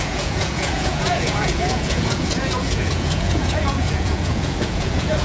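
A moving Indian Railways ICF passenger coach heard from its open doorway: a steady low rumble of wheels on track with a rapid, even clicking of about six clicks a second.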